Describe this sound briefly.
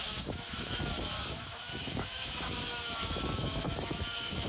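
Die grinder with a rotary burr grinding into stone. Its whine sags and recovers as the bit bites and eases off, over a rough scraping chatter.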